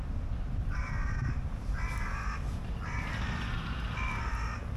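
A crow cawing: a run of harsh caws, about one a second, over a low outdoor rumble.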